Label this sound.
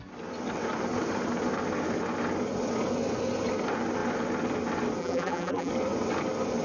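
power tools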